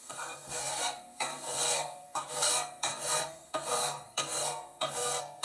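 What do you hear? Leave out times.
Flat steel file rasping across the axe bit of a Pulaski held in a steel vise, sharpening the edge.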